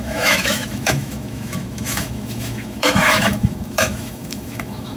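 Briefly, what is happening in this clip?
Metal spatula and spoon scraping and knocking against a nonstick frying pan in irregular strokes, with a few louder clatters.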